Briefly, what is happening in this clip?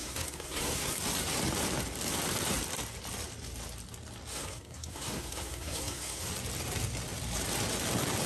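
Large foil (Mylar) balloon crinkling and crackling as a baby grabs, hugs and pushes it. The crinkles come in irregular bursts.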